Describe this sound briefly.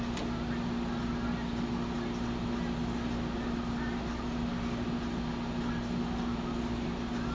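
Steady hum of a stationary Metrolink commuter train, heard from inside a passenger car: a constant low drone with an even rush of noise, and a few faint clicks.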